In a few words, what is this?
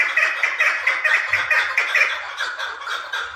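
chukar partridge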